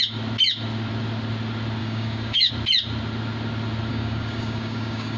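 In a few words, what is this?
lovebird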